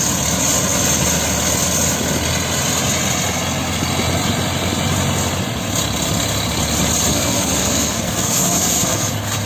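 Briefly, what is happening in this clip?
Diesel engines of two mobile hydraulic cranes running steadily under load as they lift an overturned truck. The engine note shifts a few times as the operators work the lift.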